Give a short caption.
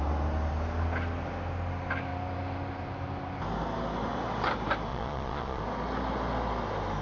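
Heavy diesel engines of a backhoe loader and a dump truck running, revving up and down with the engine pitch rising and falling as the machines work.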